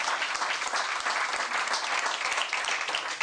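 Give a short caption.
Audience applauding, many hands clapping steadily and densely.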